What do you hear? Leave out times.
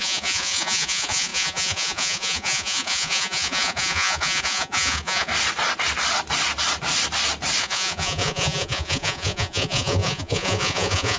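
Sandpaper rubbed by hand along a wooden axe handle in fast, steady back-and-forth strokes.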